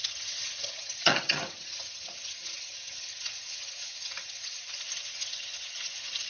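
Diced chicken, onion and carrot sizzling in oil in a non-stick frying pan, stirred with a wooden spoon, with a steady hiss. One louder stroke of the spoon against the pan comes about a second in, and a few light clicks follow later.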